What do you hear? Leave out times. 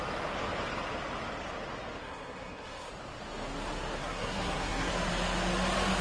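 Heavy truck diesel engines driving slowly past, one after another.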